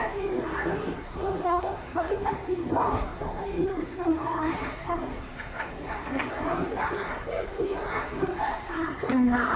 Buddhist Temple, Luzhou District, New Taipei City - Taiwanese Opera
Outdoor Taiwanese Opera, Standing close to the drums, Binaural recordings, Sony PCM D50 + Soundman OKM II
22 October 2013, ~17:00